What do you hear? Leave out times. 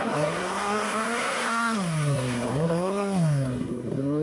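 Rally cars on a gravel stage, one after another, including a Ford Fiesta rally car and a Lada 2107: engines revving hard and falling back again and again as they change gear and lift for corners.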